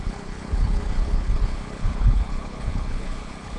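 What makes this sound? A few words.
vehicle engine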